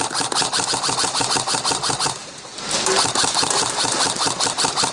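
Airsoft rifle firing on full auto: a fast, even run of mechanical clicks, a short pause about two seconds in, then a second long burst.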